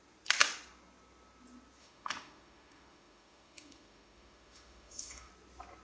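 A few short sharp clicks and knocks: a loud double click about half a second in, another near the middle, and fainter ones toward the end.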